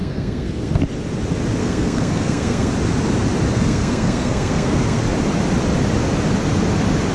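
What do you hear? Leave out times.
Steady rush of fast-moving river water mixed with wind on the microphone.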